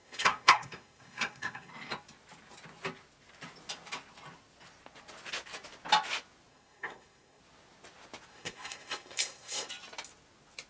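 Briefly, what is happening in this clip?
Steel flat bars and short square-tube pieces being set down, shifted and clamped on a steel welding table: scattered metallic clinks and knocks, with screw clamps being tightened down on the steel.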